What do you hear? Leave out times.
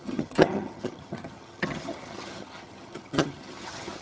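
Irregular sharp clicks and knocks of hard plastic as a car's side splash shield is worked loose and its push clips are pried out.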